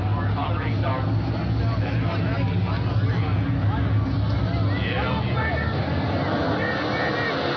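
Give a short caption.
Dirt late model race cars running at speed on a dirt oval, their V8 engines rising and falling in pitch.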